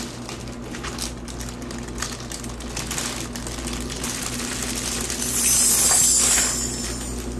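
Plastic bag crinkling and rustling as braised tofu and noodles are tipped out of it into a disposable bowl, with small scattered crackles and a louder rustle about five seconds in.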